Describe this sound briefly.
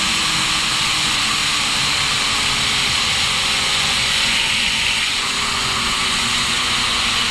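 Sport motorcycle engine under way at highway speed with heavy wind rush.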